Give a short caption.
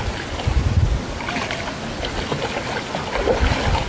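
Water splashing and sloshing as a hooked fish thrashes at the surface while it is played on a rod, with wind buffeting the microphone.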